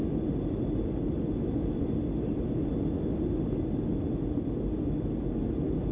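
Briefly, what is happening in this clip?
Steady cabin noise of a Boeing 737-800 in cruise: a loud, even low rumble of airflow and its CFM56-7B turbofan engines, with a faint high whine.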